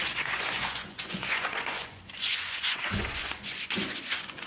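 Paper pages of a furniture-assembly instruction booklet rustling as they are leafed through by hand, in several short rustles.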